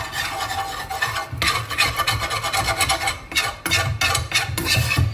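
A whisk scraping and stirring in a pan in quick, repeated strokes, working flour into the duck juices and loosening the browned bits stuck to the bottom.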